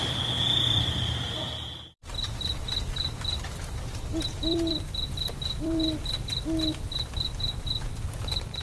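A steady, high-pitched evening insect drone fades out about two seconds in. Crickets then chirp in a quick, even pulse while an owl hoots three times, each hoot a short arching note, before the sound cuts off just before the end.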